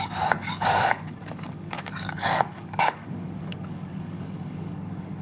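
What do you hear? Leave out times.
Deba kitchen knife shaving a block of ice into a long ice spear: irregular rasping scrapes, stroke after stroke, over a steady low hum.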